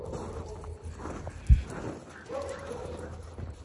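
Siberian husky moving on loose gravel: faint crunching and scraping of paws, with two short whines and a single low thump about halfway through.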